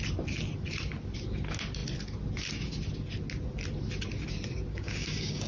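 A strip of white paper crinkling and crackling as it is folded and handled, faint, irregular little crackles.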